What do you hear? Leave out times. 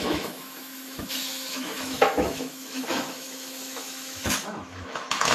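Gas welding torch hissing steadily with a low hum under it and a few clanks of metal.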